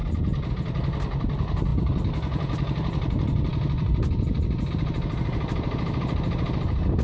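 Honda XR200 single-cylinder four-stroke motorcycle engine running steadily while cruising on the road, heard from the rider's seat.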